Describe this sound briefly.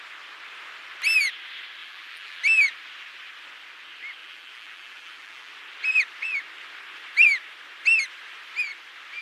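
Sooty oystercatcher calling.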